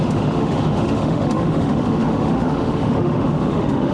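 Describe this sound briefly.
Heavy rain beating on the windshield and roof of a moving car, heard from inside, over steady road noise. The noise is loud and unbroken, with scattered drop hits.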